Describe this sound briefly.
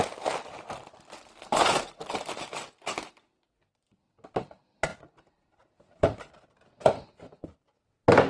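Clear plastic bags of Lego bricks crinkling as gloved hands handle them.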